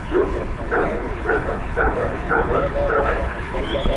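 A dog barking repeatedly, in short barks about every half second, under people talking.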